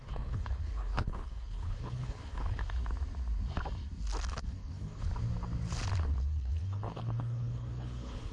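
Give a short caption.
Jet ski engine running under way, its pitch rising and falling with the throttle, over heavy wind buffeting on the microphone and rushing spray, with scattered knocks and scrapes from the camera being handled.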